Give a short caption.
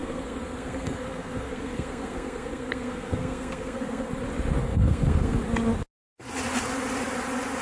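Honey bees buzzing around an opened hive, a steady droning hum.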